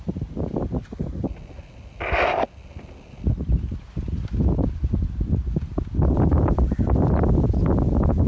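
Wind buffeting the microphone in uneven gusts, much stronger in the second half. There is a brief higher-pitched sound about two and a half seconds in.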